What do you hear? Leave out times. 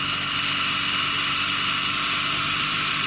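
Motorcycle engine running steadily.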